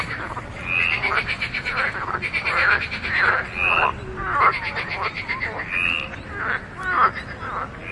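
Chorus of frogs calling: rapid trilling pulse trains overlapping short falling croaks, with a brief higher note recurring about every two seconds.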